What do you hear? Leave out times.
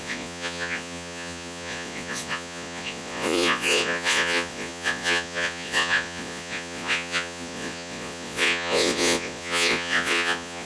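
Close-miked eating sounds: a metal spoon clicking and scraping in a plastic cup of soft jelly, with chewing and mouth sounds in scattered clusters.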